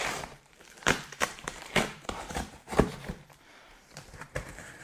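Cardboard box being cut open with a small knife: packing tape slit and the cardboard scraping and crackling, with a few sharp taps about a second apart.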